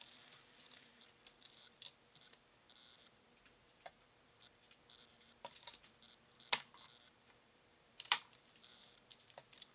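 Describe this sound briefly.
Hand-work noise from paper and thread being handled on a wooden bench: scattered light clicks, taps and paper rustles.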